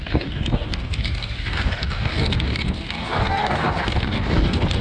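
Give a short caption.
Mountain bike riding fast down a loose gravel dirt trail: wind buffeting the camera microphone, tyres crunching over stones and the bike rattling over bumps, with many short knocks throughout.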